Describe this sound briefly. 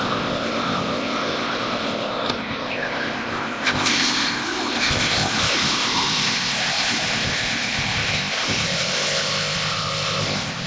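Ferrari 250 GTO's V12 engine running on a race track, its pitch rising and falling with revs. It is loudest.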